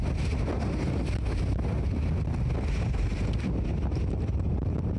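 Strong storm wind buffeting the phone's microphone: a loud, steady rumble with no let-up.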